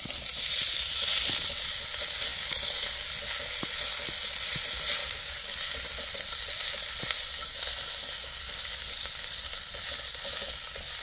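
Sausage, onion and potatoes sizzling as they fry in a camping goulash kettle (kotlík), the sizzle swelling about half a second in and then holding steady. A few light clicks from stirring sound through it.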